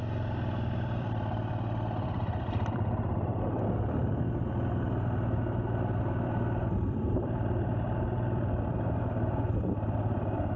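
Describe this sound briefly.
Royal Enfield Scram 411's 411 cc single-cylinder engine running steadily at low revs.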